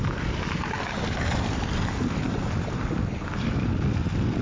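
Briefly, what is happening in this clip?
Wind buffeting an outdoor handheld microphone: a low rumble that swells and eases in gusts.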